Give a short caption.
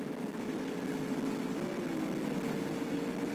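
A vehicle's engine and tyre noise heard from inside the cabin while driving on a highway; the engine note steps up in pitch a few times.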